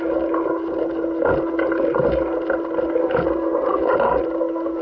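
Audio of a spacewalk helmet-camera recording: a steady electrical or fan-like hum with irregular muffled knocks and rustles, the loudest a little after four seconds in.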